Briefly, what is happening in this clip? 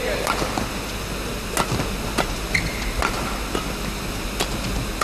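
Badminton rackets striking the shuttlecock in a singles rally.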